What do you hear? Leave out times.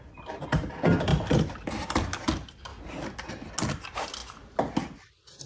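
Knife blade cutting and scraping at a plastic dash panel while trimming round vent holes.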